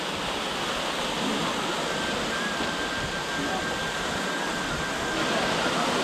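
Waterfall: water pouring and splashing down a stepped rock face in a steady, unbroken rush.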